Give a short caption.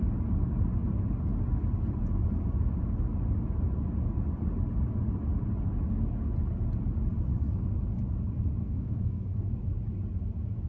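Steady road noise inside a moving car on a wet road.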